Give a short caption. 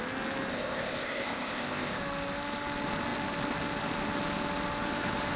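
Electric brushless motor and pusher propeller of a Bixler foam model plane whining over a rush of wind across the airframe.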